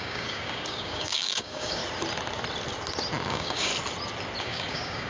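Outdoor ambience with small birds chirping faintly and repeatedly. A brief burst of hissing noise about a second in is the loudest moment.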